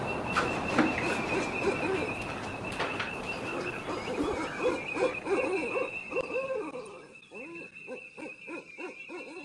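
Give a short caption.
Owl hooting.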